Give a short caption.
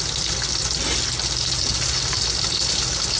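Salted mackerel fillets frying in oil in a frying pan: a steady sizzle with fine crackling.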